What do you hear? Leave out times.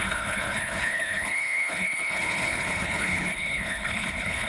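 A 410 sprint car's methanol-burning V8 at racing speed, heard from on board.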